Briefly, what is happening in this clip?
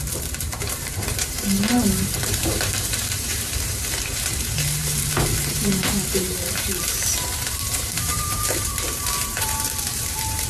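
Cabbage and other vegetables sizzling as they are stir-fried in a frying pan, with tongs repeatedly clicking and scraping against the pan as they toss them.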